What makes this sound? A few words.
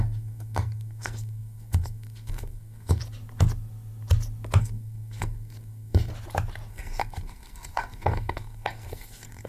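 pop it toy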